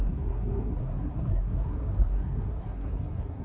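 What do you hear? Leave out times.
Car cabin noise: a steady low rumble from the engine and the tyres on the road, heard from inside the car.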